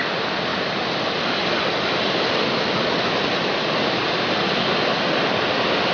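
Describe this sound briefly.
Water pouring through a dam spillway: a steady, even rush of whitewater.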